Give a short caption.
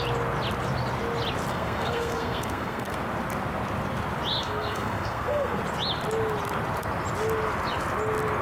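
Mourning dove cooing: soft low coos.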